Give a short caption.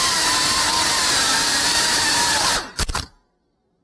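Tiny whoop FPV drone's small motors and propellers whining loudly, the pitch rising and falling as the throttle changes.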